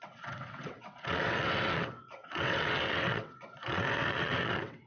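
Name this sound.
sewing machine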